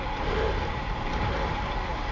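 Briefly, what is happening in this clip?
Steady wind buffeting on the microphone of a bike-mounted or helmet camera, with tyre and road noise from a road bike riding along.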